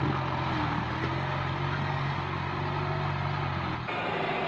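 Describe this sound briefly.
Tractor diesel engine running steadily while its front blade pushes earth and brush.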